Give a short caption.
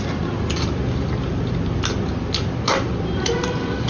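Eating chicken wings by hand: irregular wet clicks and smacks of chewing, lips and sticky fingers.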